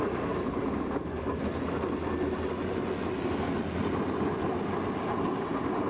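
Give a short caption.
Heavy snowplow truck's engine running under load as its front blade pushes through deep snow, a dense steady rushing drone.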